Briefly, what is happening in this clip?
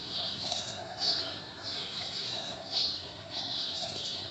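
Graphite pencil scratching on paper in short, repeated strokes while drawing the scalloped edge of a leaf.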